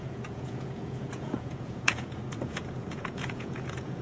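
Irregular light clicks and taps, the sharpest about two seconds in, over a steady low hum.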